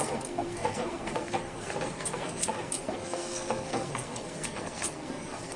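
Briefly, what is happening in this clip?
Wooden spatula stirring a thick yogurt-and-spice paste in a kadai over a full flame: irregular light taps and scrapes of the spatula against the pan.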